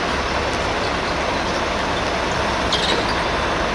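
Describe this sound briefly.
Steady city traffic noise with faint voices of players on the court.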